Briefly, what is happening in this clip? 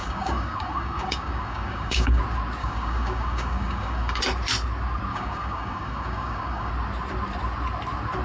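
Small hard-plastic tape dispenser being handled: scattered sharp clicks and knocks as it is opened, fitted with a roll of washi tape and knocked on the table, over a steady low hum.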